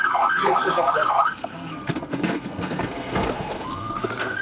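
Police car siren on a fast yelp, about three sweeps a second, that changes about one and a half seconds in to a slow wail, falling and then rising again near the end.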